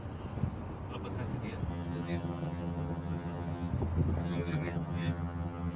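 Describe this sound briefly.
Steady road and engine noise inside a car's cabin at highway speed, a low rumble throughout.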